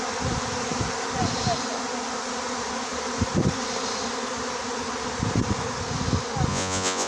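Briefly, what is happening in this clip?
A honeybee swarm clustered on a tree trunk, buzzing as a steady, many-voiced hum.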